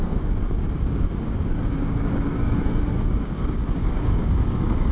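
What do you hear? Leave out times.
Heavy wind noise on the microphone at motorway speed, over the steady drone of a KTM 890 Duke R's parallel-twin engine as the bike accelerates from about 130 to over 150 km/h in a high gear.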